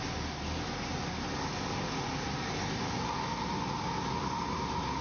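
Ford 7.3L Godzilla pushrod V8 crate engine running on an engine dyno moments after start-up, at a raised idle that has not yet settled down. A faint whine joins the steady engine note from about halfway through.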